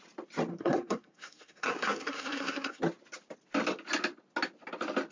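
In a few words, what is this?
table saw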